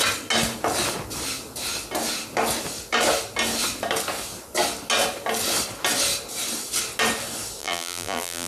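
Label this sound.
spatula stirring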